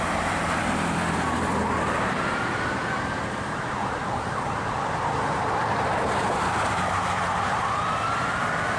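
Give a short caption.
Fire engine's siren wailing, sliding slowly up and down in pitch, with short low air-horn blasts in between, as the truck approaches on an emergency run.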